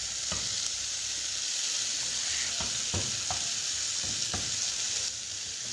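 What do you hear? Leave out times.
Chopped chilies, shallots and garlic sizzling in hot oil in a frying pan, with a wooden spatula stirring and knocking against the pan now and then.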